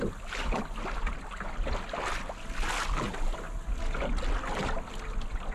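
Choppy waves slapping and splashing against the hull of a wooden sailing canoe under way, in irregular surges, with wind buffeting the microphone.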